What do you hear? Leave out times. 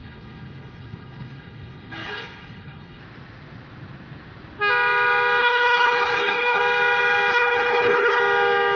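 Diesel locomotive horn of a Pakistan Railways ZCU-20 sounding as the train approaches.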